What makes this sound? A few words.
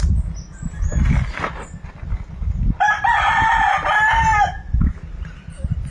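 rooster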